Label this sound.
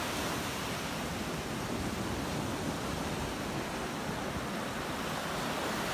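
ocean surf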